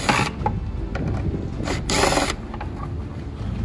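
Ryobi cordless drill with an extension and Phillips bit running in two short bursts, about half a second each, at the start and about two seconds in, backing out the screws that hold a tail light.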